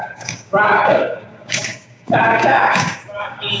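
Speech: a voice calling out line-dance steps and counts in short phrases.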